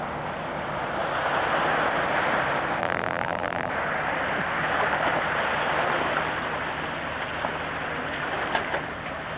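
Rushing, splashing river water churned up as a four-door Jeep Wrangler wades through a river, swelling about a second in and easing slightly toward the end.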